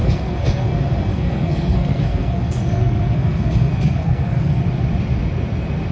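Manchester Metrolink tram running: a steady low rumble.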